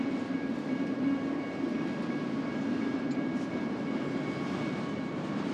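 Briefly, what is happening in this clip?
BNSF freight train's cars rolling past: a steady rumble of wheels on rail with a faint steady whine.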